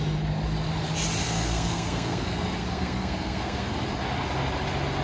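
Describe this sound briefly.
Heavy MAN tractor unit pulling a loaded low-loader on a steep hairpin.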